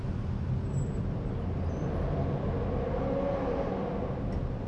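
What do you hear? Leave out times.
Car traffic and road noise picked up by a camera on the outside of a car.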